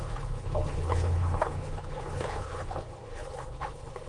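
Wooden spatula stirring and scraping a thick mutton spice masala around a steel pot, with irregular scrapes and knocks over the sizzle of the masala frying in oil. A low hum sits underneath and fades about three seconds in.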